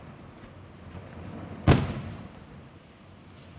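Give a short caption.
Aerial firework shells bursting overhead.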